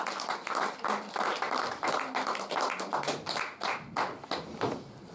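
A small audience clapping, with separate claps heard, thinning out and stopping about four and a half seconds in.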